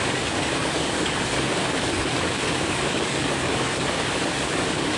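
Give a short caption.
Heavy rain pouring steadily.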